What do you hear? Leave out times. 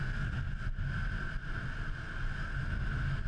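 Yamaha YZF-R125's single-cylinder 125 cc four-stroke engine accelerating.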